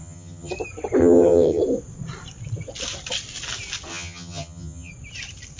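Free-ranging chickens and turkeys, faint: a low call about a second in, a short flutter of wings around three seconds, and a brief high chirp near the end.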